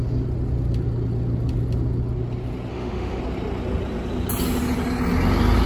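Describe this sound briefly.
A bus's engine and road noise heard from inside the passenger cabin while riding: a steady low rumble with an even engine hum.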